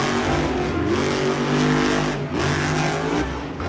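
Monster truck engine revving hard, its pitch rising and falling several times.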